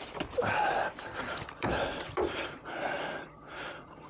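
Landing net being grabbed and handled on a small fibreglass boat, knocking against the hull: two sharp knocks about two seconds in, with lighter clatter around them.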